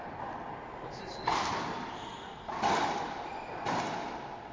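Racquetball rally: three sharp cracks of the ball off racquets and walls, about a second and a quarter apart, each ringing out in the hard-walled court.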